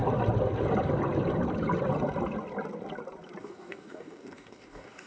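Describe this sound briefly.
Scuba diver breathing through a regulator underwater: long gurgling bursts of exhaled bubbles, four in all, with a short high hiss of inhalation in two of the gaps.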